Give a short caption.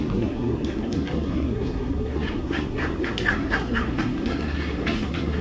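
Close-up mouth sounds of people eating mac and cheese: chewing and wet lip smacking, with scattered sharp clicks.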